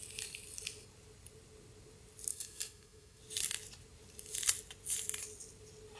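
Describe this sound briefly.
Juicy orange slices being pulled apart into segments by hand, the flesh and membranes tearing wetly in a series of short bursts.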